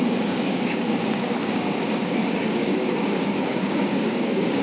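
Steady running noise of a Kochi Metro train, heard from inside the carriage as it travels along the elevated track.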